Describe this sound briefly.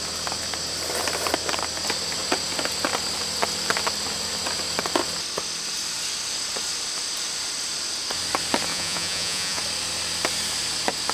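Rain dripping and pattering irregularly on a camping tarp, over a steady high insect drone from the surrounding forest.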